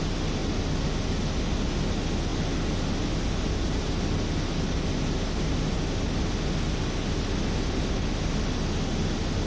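Steady rushing noise with a low hum underneath, heard inside a car's cabin.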